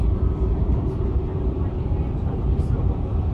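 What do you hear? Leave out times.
A passenger train running, heard from inside the carriage: a steady low rumble with a few faint clicks.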